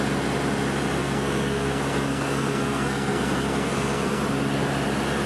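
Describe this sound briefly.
Cabin sound of a Cessna 172 SkyHawk II in cruise: the four-cylinder piston engine and propeller drone steadily under a rush of wind noise.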